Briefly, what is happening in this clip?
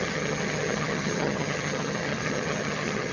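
Firefighting helicopter running on the ground.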